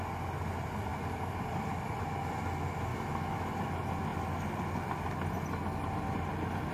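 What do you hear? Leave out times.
Heavy earthmoving machinery running steadily with a low engine drone.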